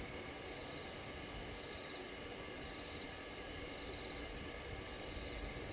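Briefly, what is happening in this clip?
Night chorus of crickets and other insects: a steady high trill.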